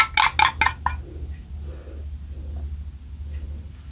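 A wooden craft stick scraping leftover paint out of a paint cup in quick strokes, about five a second, which stop about a second in. A faint low hum runs underneath.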